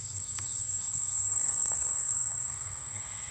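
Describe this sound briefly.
A steady, high-pitched insect chorus droning without a break, over a low rumble that swells a few times.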